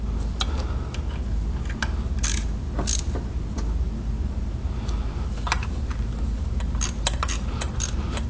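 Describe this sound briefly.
Scattered sharp clicks and light taps from parts being fitted by hand on top of an engine during reassembly, coming irregularly with a few quick runs of clicks, over a low steady hum.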